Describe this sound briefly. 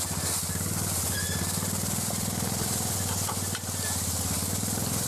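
ATV (four-wheeler) engine running steadily at low speed, with the hissing rustle of a plastic sled dragging over dry fallen leaves.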